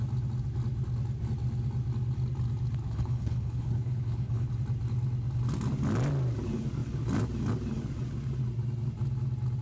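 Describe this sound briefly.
Carbureted engine of a Chevrolet pickup idling steadily at about 1000 rpm.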